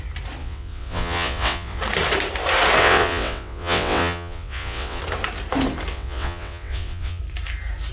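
Self-adhesive PVC marble sheet and its paper backing crinkling and rustling as the backing is peeled off and the vinyl is pressed down. It is loudest about one and a half to two and a half seconds in, then gives way to softer rubbing as a cloth is wiped over the sheet.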